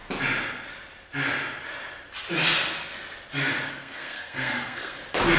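A man breathing hard under exertion during barbell lifts: a forceful, partly voiced exhalation about once a second, each starting sharply and fading away.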